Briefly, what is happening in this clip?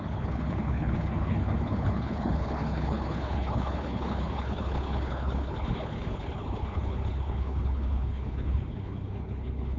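KiHa 40 diesel railcar idling at a station stop, a steady low engine rumble.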